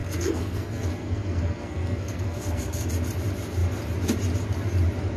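A Chinese cleaver slicing through cooked steak and knocking on a plastic cutting board, with a sharper knock about three and a half seconds in, over a steady low hum.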